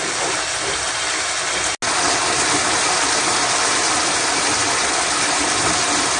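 Chicken, mushroom and tomato sauce simmering steadily in an open pan as the sauce reduces. The sound cuts out for an instant about two seconds in and resumes a little louder.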